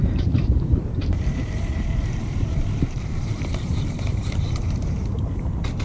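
Wind blowing across the microphone, with a few light clicks from a baitcasting reel being handled.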